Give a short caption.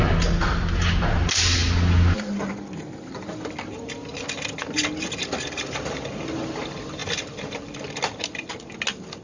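Scattered clicks, rattles and rustles of a wiring harness being handled and fastened along a vehicle's chassis.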